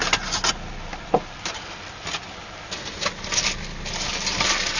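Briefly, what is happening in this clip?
Hokke chanchan-yaki simmering in a foil tray on a tabletop hot plate: irregular crackling and hissing over a steady low hum.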